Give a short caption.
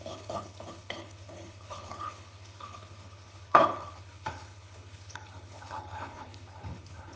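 Butter sizzling and foaming in a frying pan as a tadka of ginger, garlic and green garlic fries, stirred with a steel spoon that clinks sharply against the pan a few times.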